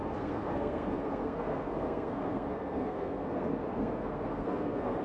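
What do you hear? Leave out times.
Aonami Line electric commuter train running at speed, heard from inside the passenger car: a steady rumble of wheels on rail with a constant hum.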